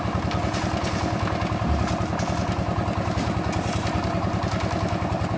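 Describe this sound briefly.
Portable concrete mixer's engine running steadily at a constant speed, a continuous even drone.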